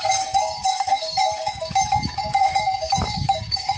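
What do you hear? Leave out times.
Metal bells on the trekking horses' harness jingling continuously in quick, uneven strokes as the horses walk.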